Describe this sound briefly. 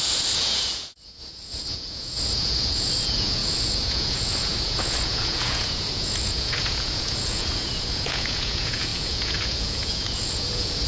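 Chorus of insects.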